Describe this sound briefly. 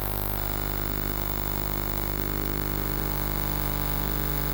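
Steady electrical hum with faint hiss, unchanging throughout; no engine or tyre sound.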